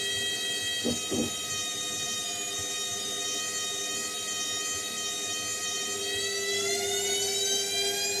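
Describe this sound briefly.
Indesit front-loading washing machine running.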